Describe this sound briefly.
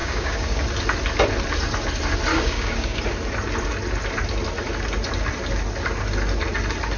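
Peppers and onions sizzling in a frying pan on the stove, with many small pops and a few light clinks of metal tongs against the pan.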